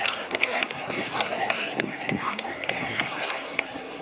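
Indistinct chatter of spectators and children around a grass sports field, with many short, sharp chirps and clicks mixed in.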